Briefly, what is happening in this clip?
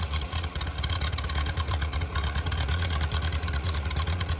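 Ferguson TO-30 tractor's Continental four-cylinder gasoline engine running steadily, loud and close, with a low, even pulse.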